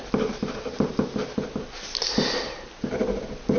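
Ballpoint pen writing on paper: a run of faint, quick pen strokes as a word is written out.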